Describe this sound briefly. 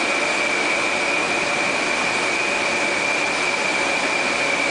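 PET bottle filling line machinery running.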